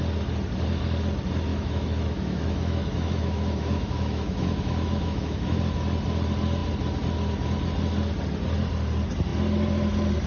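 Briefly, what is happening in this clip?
A vehicle engine goes quiet, a few sharp clicks follow.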